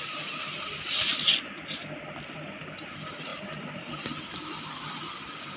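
Hands pressing a soft potato mixture flat into an oiled steel plate, faint over a steady background hiss, with one brief louder rustle about a second in.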